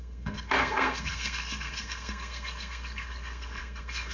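A wire whisk stirring and scraping through flour and wet dough in a mixing bowl, a steady scratching, with two sharp knocks just under a second in.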